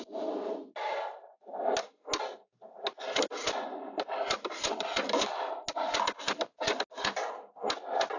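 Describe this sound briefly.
Small metal magnetic balls clicking and snapping against one another as strips and rows are pressed together by hand, in rapid, irregular clicks and short rattles.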